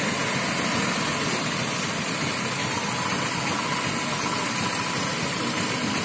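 A motor vehicle engine runs steadily, heard as a continuous hum under traffic noise. Two short knocks come about one and a half seconds in.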